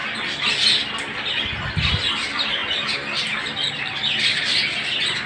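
Many caged budgerigars chattering and squawking together, a steady mass of overlapping chirps and squawks.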